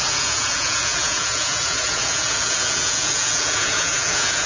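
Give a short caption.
CNC plasma cutter torch hissing steadily as it cuts through sheet metal, the air-plasma arc running continuously.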